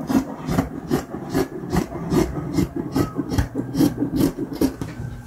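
Scissors cutting through a doubled layer of fabric: a steady run of snips, about two or three a second, stopping about four and a half seconds in.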